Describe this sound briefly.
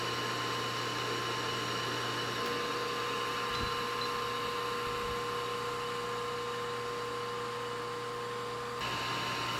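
Milling machine running steadily, its spindle driving a 0.050-inch drill bit down through a plastic Roomba side-brush hub: a constant hum with a steady high whine.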